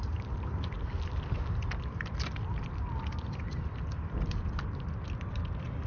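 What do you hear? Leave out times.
Several kittens eating wet cat food: a steady patter of small chewing and smacking clicks, over a constant low rumble.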